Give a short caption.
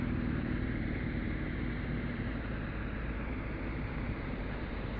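Motorcycle engine running at low revs as the cruiser is ridden through a slow, tight turn, under a steady hiss.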